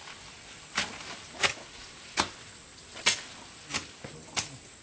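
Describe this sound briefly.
Weeds and plant stalks being cut and snapped while clearing undergrowth with a knife.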